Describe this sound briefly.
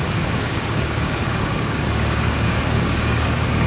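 Honda Twister 250 motorcycle's single-cylinder engine running under way, with a steady rush of wind noise on the microphone.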